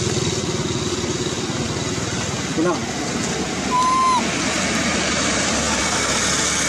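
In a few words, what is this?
vehicle engine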